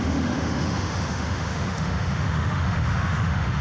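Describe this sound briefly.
Jet engines of a Ryanair Boeing 737 landing.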